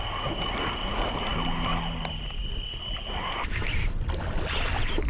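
Steady high-pitched insect drone over a low rumble, with a few faint ticks; the drone jumps to a higher pitch about three and a half seconds in.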